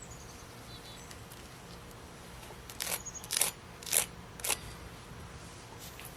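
Four short, crisp crunches about half a second apart, a little after halfway through: a fork breaking through the crisp deep-fried crust of a falafel ball.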